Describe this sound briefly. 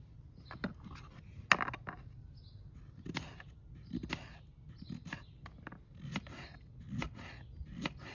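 Knife chopping carrots into rounds on a wooden cutting board.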